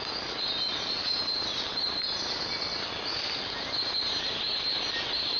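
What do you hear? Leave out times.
Small songbirds singing and chirping, faint and high-pitched.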